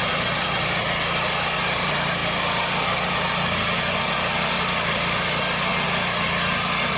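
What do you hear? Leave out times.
Walk-behind rice reaper's small engine running steadily as the machine cuts through standing rice.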